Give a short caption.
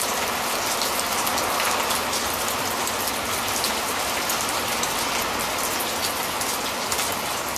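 Steady rain pattering, a dense even hiss of fine drops.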